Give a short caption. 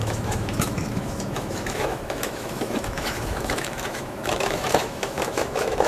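Cardboard headset box being opened by hand: the flap and inner tray scrape, rustle and click.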